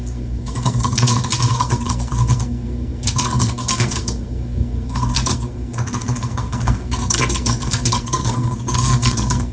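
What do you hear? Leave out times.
Typing on a computer keyboard.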